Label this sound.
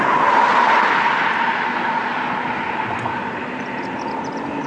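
vehicle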